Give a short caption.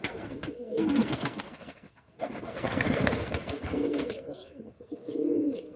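A flock of fancy pigeons, fantails among them, cooing continually.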